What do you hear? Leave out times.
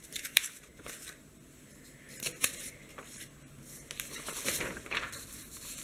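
Sheets of paper rustling and crinkling as a stack of paper cutouts is lifted and turned over sheet by sheet, in short irregular bursts.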